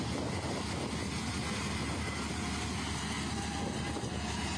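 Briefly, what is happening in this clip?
Combine harvester running steadily while it cuts standing wheat: an even, unbroken noise of engine and machinery.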